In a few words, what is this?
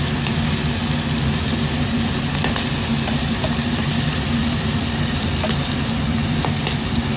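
deep frying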